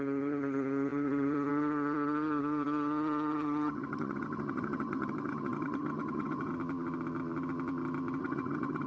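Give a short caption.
Old Yamaha Phazer snowmobile's two-stroke engine running under way at a steady pitch.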